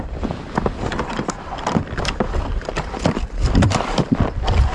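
Irregular clicks, knocks and snow crunches as a ski boot is worked into a ski binding on snow.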